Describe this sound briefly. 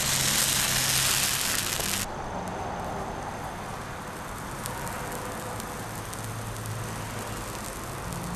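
Crepe batter sizzling on a hot flat griddle.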